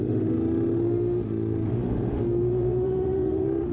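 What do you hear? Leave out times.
140cc single-cylinder four-stroke pitbike engine heard on board at speed, its pitch climbing through the gears and dropping each time the throttle is closed.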